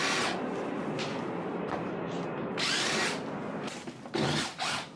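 Cordless drill spinning up in short bursts, backing screws out of a wooden shipping crate's lid, with a loud knock about four seconds in.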